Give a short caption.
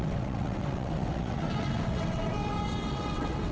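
Busy road traffic: cars, trucks and motorbikes passing steadily.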